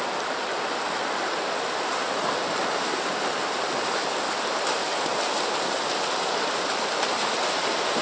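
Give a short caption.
River water rushing over a rocky cascade.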